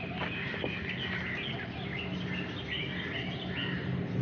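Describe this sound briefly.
Small birds chirping in quick, scattered calls over a steady low background hum.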